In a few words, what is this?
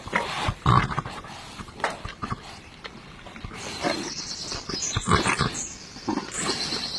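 animal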